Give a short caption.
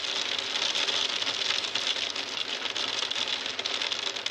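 A heavy shower pattering densely on a window and hard surfaces.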